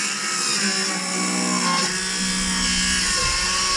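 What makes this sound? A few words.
circular saw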